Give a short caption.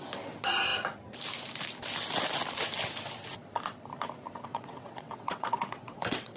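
Close-up handling sounds while restocking snacks: a plastic snack bag crinkling, and packaged snacks and cookies clattering and knocking into hard clear plastic storage containers.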